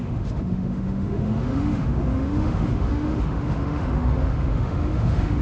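Car engine heard from inside the cabin. It revs up and down several times as the throttle is worked, dipping lowest about half a second in and climbing again near the end, over a steady low rumble of road and wind noise.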